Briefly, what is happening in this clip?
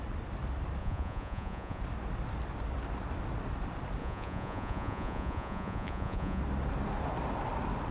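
Steady outdoor city background noise with a heavy low rumble, like distant traffic.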